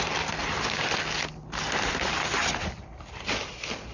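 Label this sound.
newspaper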